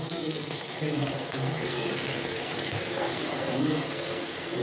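Sliced onions frying in hot oil in a pan: a steady sizzle.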